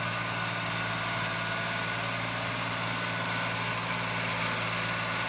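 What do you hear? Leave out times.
John Deere 8210T tracked tractor's six-cylinder diesel engine working under heavy ploughing load in soft, waterlogged ground.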